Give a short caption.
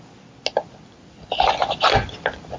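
Wooden puzzle box being handled and fitted together on a stone slab.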